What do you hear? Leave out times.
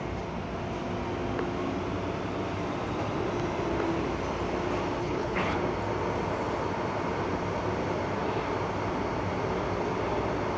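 MTR M-Train running through a tunnel, heard from inside the car: a steady rumble of wheels and running gear.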